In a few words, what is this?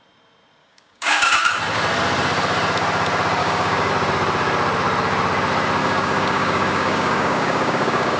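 motorcycle engine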